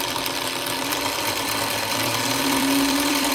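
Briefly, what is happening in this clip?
24-volt DC gear motor running on a bench power supply, speeding up and getting louder as the voltage is turned up, its hum rising slightly in pitch. The gearbox sounds a bit crunchy, which the owner thinks may mean it needs grease.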